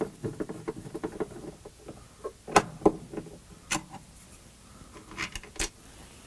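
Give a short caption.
Phillips screwdriver backing out the small screws that hold a washer's plastic shifter actuator, with irregular light clicks, taps and scrapes of metal and plastic as the screws and actuator are handled.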